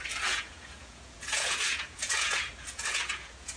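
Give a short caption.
Thin Bible pages being turned by hand.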